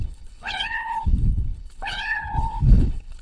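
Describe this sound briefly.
A looped cat-meow sound.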